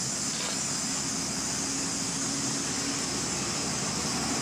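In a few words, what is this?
insects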